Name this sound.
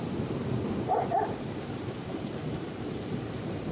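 thunderstorm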